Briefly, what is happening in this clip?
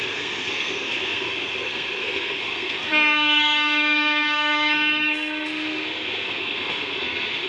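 Indian Railways express train's sleeper coaches rolling past, a steady rush of wheels on rail.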